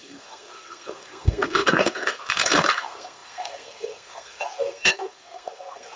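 Kitchen dishes and metal utensils clattering: two quick runs of clinks and knocks about one and a half and two and a half seconds in, then a single sharp clink later on.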